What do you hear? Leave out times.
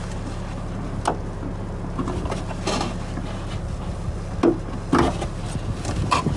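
Sparse clicks and light knocks of hands working plastic trim clips and the license-plate lamp sockets and wiring under a car's trunk lid, over a faint steady low hum.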